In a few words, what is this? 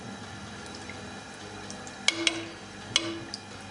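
spoon and pan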